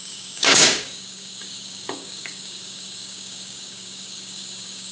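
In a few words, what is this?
nail gun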